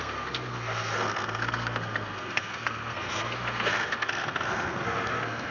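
Open safari game-drive vehicle moving off along a dirt track: its engine runs with a steady low hum, with road noise and body rattle over it.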